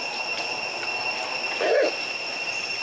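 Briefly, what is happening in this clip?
Steady high-pitched insect drone.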